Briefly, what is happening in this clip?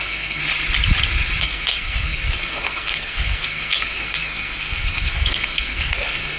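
Giant otter chewing a fish.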